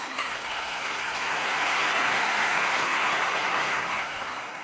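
Audience applauding, swelling to its loudest about halfway through and dying away near the end.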